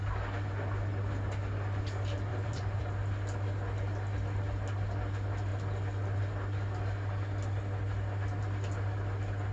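1960 Constructa K5 front-loading washing machine running a wash phase: its electric motor gives a loud, steady mains hum over the rushing of sudsy water churned in the drum.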